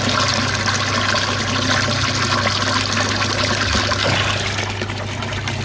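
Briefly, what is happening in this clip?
Murky waste water from a koi pond filter gushing out of a pipe into a plastic tub, splashing and churning as the tub fills.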